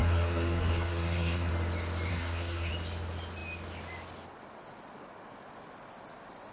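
Night-time nature ambience: a few short bird chirps over a low droning hum that fades out about halfway through, then a steady, high, rapidly pulsing insect trill from about two and a half seconds in.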